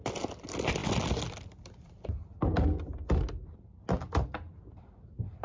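A glass juice bottle knocks down onto a desk, then a paper bag rustles and crinkles for about a second and a half. Several separate knocks and thuds follow as things are put down on the desk.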